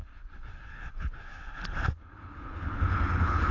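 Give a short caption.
A few clicks and knocks.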